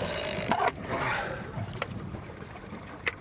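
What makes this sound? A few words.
fishing reel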